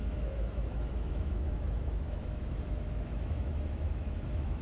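Busy city street: a steady low rumble of road traffic, with wind buffeting the microphone.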